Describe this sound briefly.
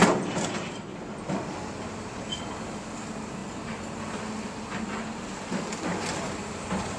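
Hydraulic excavators demolishing a building: a diesel engine running steadily under scattered crashes and clanks as concrete block and debris are broken and shifted.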